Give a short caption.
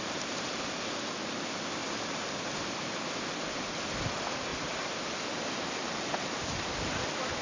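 River water rushing steadily over stones, a constant loud rush.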